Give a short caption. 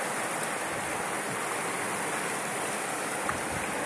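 Shallow water flowing over rocks, a steady rush with no breaks.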